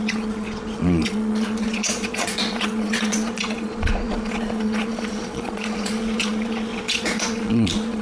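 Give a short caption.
Close-up eating of a seafood boil by hand: wet chewing and smacking with scattered small clicks and cracks of shells being handled.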